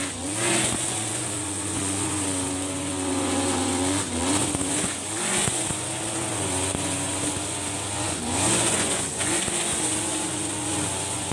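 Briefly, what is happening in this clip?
Husqvarna 542RBS backpack brush cutter's 42cc two-stroke engine running at high speed while its 2.4 mm nylon trimmer line cuts thick, tall grass. The engine pitch sags and recovers again and again as the line loads up in the grass, with brief swishes as it tears through.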